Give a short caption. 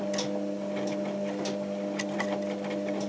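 Hotpoint First Edition HVL211 washing machine tumbling its load during the heating phase of a 90 °C cotton wash: a steady motor hum with scattered clicks from the load and drum.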